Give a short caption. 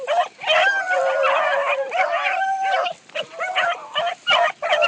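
A pack of beagles giving tongue: many overlapping baying calls from several hounds at once.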